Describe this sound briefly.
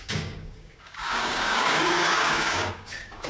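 Steel plastering trowel, a notched trowel, scraping across wet tile adhesive bedded over reinforcing mesh on a wall, combing it into ridges.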